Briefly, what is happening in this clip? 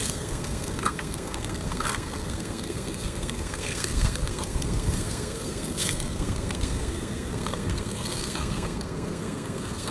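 Freshwater drum fillets sizzling and spattering in a hot skillet, with short crackles over a steady low background rumble.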